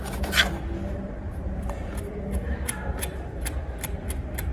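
Bare end of a wire tapped and scraped against the metal of a tractor tail lamp to test for current: a run of faint light ticks, about three a second, starting about one and a half seconds in. No spark comes, a sign that no current is reaching the lamp there.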